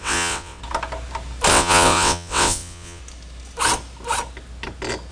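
Cordless impact gun running in two short bursts to back out 13 mm bracket bolts, the second about one and a half seconds in, followed by a few light metallic clicks as a loosened bolt is pulled out by hand.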